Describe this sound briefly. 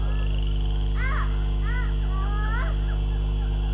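A steady low electrical hum from the stage sound system.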